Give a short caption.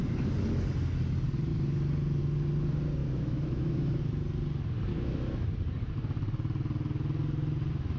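Honda PCX 160 scooter's single-cylinder engine running steadily as it rides slowly, with road noise.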